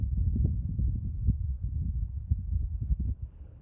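Wind buffeting a phone microphone outdoors: an uneven low rumble that rises and falls, with a few brief knocks.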